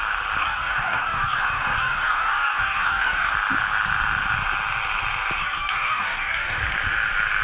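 Underwater sound picked up by a camera in its waterproof housing: a steady muffled hiss of water over a low, uneven rumble, with scattered faint clicks.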